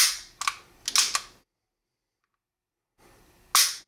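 Sharp metallic clicks from the action of a Beretta 92XI pistol being handled: a few in the first second and a half, then one more near the end after a dead-silent gap.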